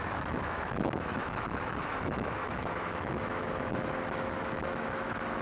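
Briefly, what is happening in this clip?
Loud, steady wind rush and road noise from riding alongside cars at freeway speed, with a steady engine and exhaust drone underneath that shifts in pitch now and then.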